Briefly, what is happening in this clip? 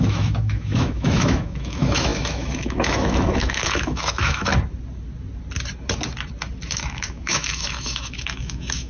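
Sticker sheets and a clear plastic zipper pouch rustling and crinkling in short, irregular bursts as they are handled.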